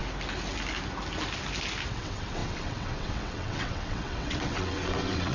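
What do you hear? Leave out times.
Water jet from a self-service car wash lance spraying onto a foam-covered car, a steady hiss of spray with scattered splashes.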